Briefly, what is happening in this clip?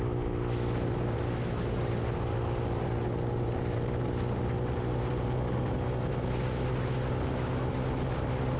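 Lexmoto Viper 125 motorcycle engine running at a steady cruise, mixed with wind and road noise.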